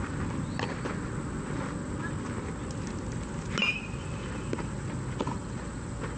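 Baseball infield practice: a few sharp knocks of a ball being hit and caught, the loudest about three and a half seconds in with a brief metallic ring, like a metal bat striking the ball, followed by softer knocks about a second and a second and a half later.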